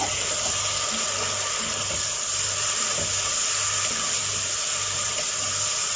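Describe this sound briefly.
Onions, tomatoes and freshly added ginger-garlic-green chilli paste frying in oil in a pot.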